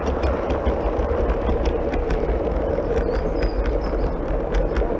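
Gauge 1 model train of GWR coaches rolling past close by: a steady rumble of wheels on the rails, with scattered clicks as the wheels cross rail joints.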